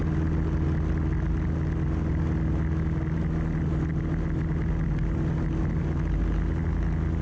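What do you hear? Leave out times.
Single-engine Beechcraft Musketeer's piston engine and propeller running steadily at takeoff power, heard from inside the cockpit, with no change in pitch through the takeoff roll and climb-out. A rattle from the loosely mounted camera is mixed in.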